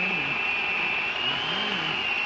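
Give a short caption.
Chainsaw running at high revs, cutting through the ash trunk.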